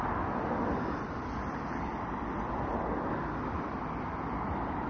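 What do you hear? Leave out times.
Road traffic.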